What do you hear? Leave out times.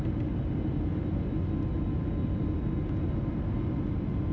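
Cabin noise of a jet airliner climbing after takeoff, heard from a window seat beside the wing-mounted engine: a steady deep rumble of engine and rushing air, with a faint even hum above it.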